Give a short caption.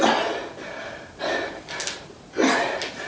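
A woman breathing hard from exertion.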